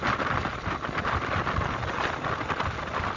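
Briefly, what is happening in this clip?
Rushing wind on the microphone mixed with road and engine noise from a moving motorbike.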